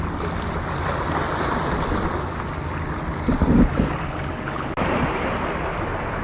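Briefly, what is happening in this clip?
Sea waves washing and breaking against the concrete tetrapods of a breakwater, with wind buffeting the microphone.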